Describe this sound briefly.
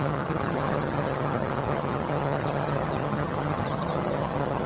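Distant aircraft engine noise, a steady rush that slowly fades.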